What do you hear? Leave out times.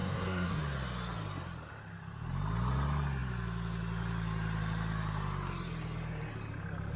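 Off-road vehicle engine revving up and falling back again and again under throttle, loud and close.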